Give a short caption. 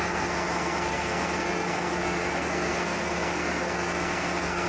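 Idling diesel locomotive running steadily: a constant low hum with a higher tone above it, over a rushing mechanical noise.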